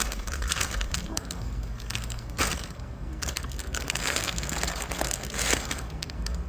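Plastic packaging of a squishy toy crinkling and crackling as it is handled close to the microphone, with a few sharper crackles along the way.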